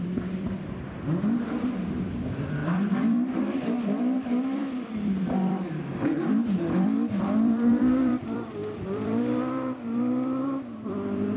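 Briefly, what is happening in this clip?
Ford Escort Mk2 rally car's engine revving hard, its pitch climbing and dropping again and again through gear changes on a gravel stage. It is loudest.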